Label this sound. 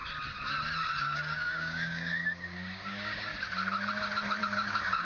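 car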